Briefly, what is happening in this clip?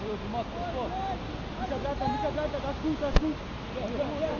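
Shouts and calls from around a football pitch during open play, with two sharp thuds of a football being kicked.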